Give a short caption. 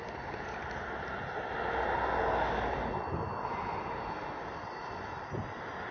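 Irish Rail Class 071 diesel-electric locomotive's EMD V12 two-stroke engine working as it hauls a train slowly along.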